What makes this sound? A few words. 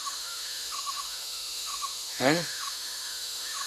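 leaf whistle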